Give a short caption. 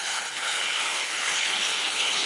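A stick of white chalk drawn slowly across a chalkboard in one long stroke, a steady scratchy scraping.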